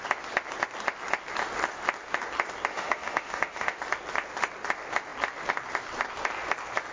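Church congregation applauding, with one nearby clapper's claps standing out at a steady quick rhythm of about five a second.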